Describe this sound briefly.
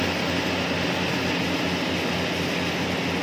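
Yanmar YH850 rice combine harvester running under load as it cuts through standing rice: a steady diesel engine drone mixed with the noise of the cutting and threshing works.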